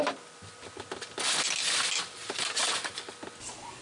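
Foam and plastic packaging sheets rustling and crinkling as a crib panel is pulled out of its shipping box, in two bursts, the first longer and louder.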